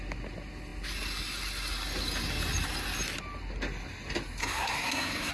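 Huina 580 RC excavator's small electric motors and gearing whirring as the arm and bucket are worked, the whirr starting and stopping in short spells.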